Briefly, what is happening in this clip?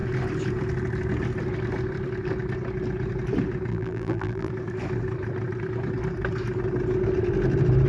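Small fishing boat's engine running steadily under way, with water rushing along the hull.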